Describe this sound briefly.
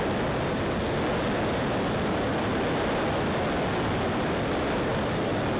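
FunCub RC model plane in flight, heard from its onboard camera: a loud, steady rush of propeller and motor noise mixed with wind over the microphone.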